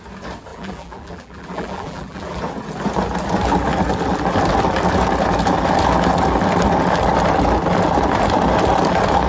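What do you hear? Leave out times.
Mueller food chopper running, its blades chopping a mix of meat, vegetables and spices.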